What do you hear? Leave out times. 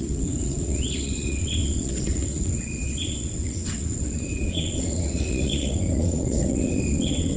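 Forest ambience: a steady high insect drone.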